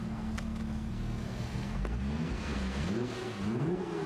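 Gemballa Avalanche 650 Roadster's twin-turbo flat-six idling, then revved in several quick blips about two seconds in, the pitch rising and falling each time.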